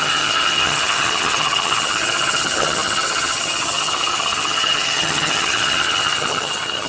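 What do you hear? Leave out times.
Electric hand mixer running, its twin beaters whirring through thin chocolate cake batter in a glass bowl.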